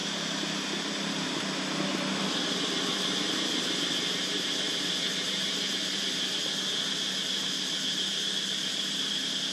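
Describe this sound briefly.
Steady high drone of insects with a hiss of outdoor background noise.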